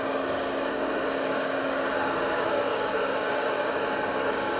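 Electric hot-air popcorn popper running: a steady whir of its fan with a constant hum, and no popping.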